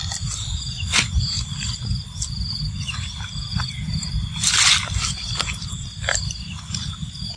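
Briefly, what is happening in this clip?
Outdoor ambience: insects chirring steadily in several high tones over a low, continuous rumble, with scattered small clicks and rustles.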